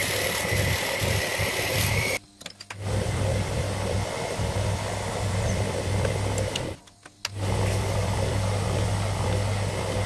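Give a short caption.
Small benchtop lathe running steadily with a low motor hum as its cutter turns down a small wooden rod.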